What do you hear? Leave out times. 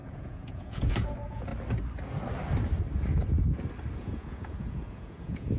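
Doors of a Tesla Model 3 being opened and shut, with handling noise in between.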